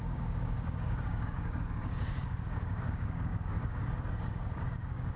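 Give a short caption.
Motorcycle engine running steadily under way.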